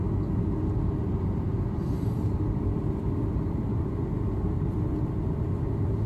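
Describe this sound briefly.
Steady cabin rumble of a Boeing 737 MAX 8 taxiing on the ground.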